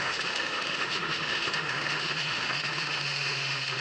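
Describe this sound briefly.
Motorcycle engine under way with a steady rush of wind.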